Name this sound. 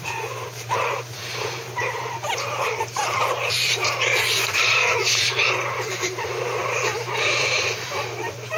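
puppy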